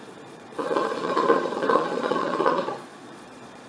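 KM Single Heart hookah's water base bubbling as smoke is drawn through the hose: a steady gurgle starting about a second in and lasting about two seconds.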